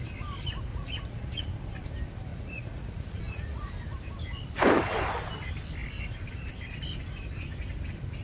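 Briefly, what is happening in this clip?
Birds chirping in many short scattered calls over a steady low rumble of wind on the microphone.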